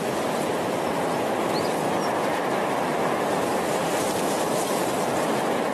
Tottenham Marshes, London - The Beginnings of Storm Katie
The shotgun microphone was placed close to the ground, facing towards the River Lea Navigation inside a blimp. The sound of aircraft, trains and traffic were particular dominant but also hidden beneath the city noises was the rustling and squeaking of straw. I tried to capture the effect of the wind by placing it closer to the ground and plants.